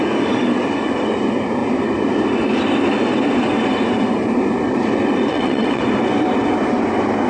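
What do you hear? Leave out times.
A train of heritage passenger coaches rolling past close by, a steady rumble of wheels on the rails.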